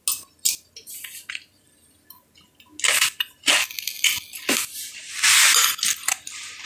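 Close-up chewing of juicy melon: short, wet, crunchy mouth sounds. After a few faint clicks and a near-quiet stretch, they start about three seconds in and come thick and fast to the end.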